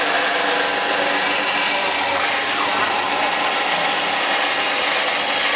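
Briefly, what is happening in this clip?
Automatic metal-cutting saw of a steel sawing line cutting through a steel bar.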